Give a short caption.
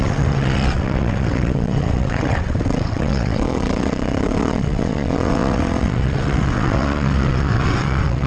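Dirt bike engine revving up and falling off over and over as it rides around a motocross track, heard close from the rider's camera mount, with wind rumbling on the microphone.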